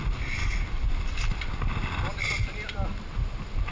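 Uneven low rumble with scattered soft knocks: handling noise picked up by a GoPro in its housing while the bikes stand or are pushed on the trail.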